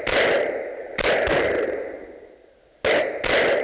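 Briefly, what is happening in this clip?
Shotgun shots: six sharp, very loud bangs in three quick pairs.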